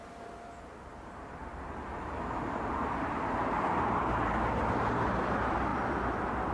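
Diesel locomotive hauling the Sperry rail-testing train, approaching with engine and wheel rumble. It grows steadily louder and peaks about four and a half seconds in.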